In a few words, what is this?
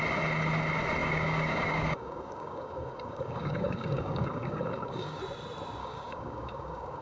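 boat engine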